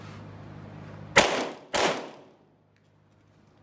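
Two handgun shots fired about half a second apart, each followed by a short ringing echo.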